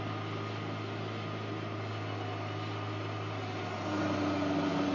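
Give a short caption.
Stump grinder's engine running steadily.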